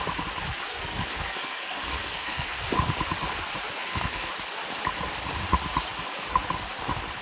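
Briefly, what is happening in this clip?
Mountain stream running over rocks: a steady rush of water, with scattered small ticks and low knocks.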